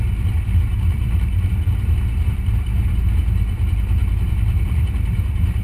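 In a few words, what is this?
car engine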